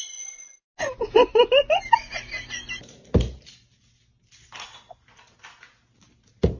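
A voice for about two seconds, then three dull, low thumps from a puppy pressing and pushing against a blown-up rubber balloon.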